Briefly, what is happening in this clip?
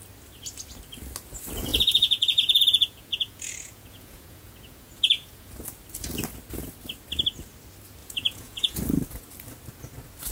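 Small songbirds at a feeding table giving short, rapid, high-pitched trilled calls in several bouts, with single high notes in between. A few soft low flutters or rustles are also heard.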